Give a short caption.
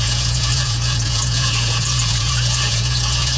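Small desk fan running with a steady whir and low hum, with a couple of faint clicks.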